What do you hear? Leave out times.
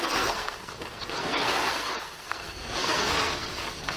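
Skis scraping over packed snow in a run of linked turns.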